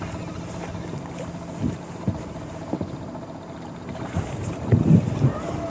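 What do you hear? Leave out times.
Wind buffeting the microphone and small waves slapping against the boat's hull.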